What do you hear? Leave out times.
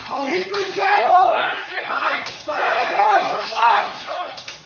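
Steel plate armour clanking and knocking as two armoured fighters grapple and strike each other, with many sharp impacts scattered through, amid shouting voices.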